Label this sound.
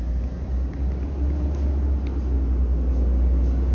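rumble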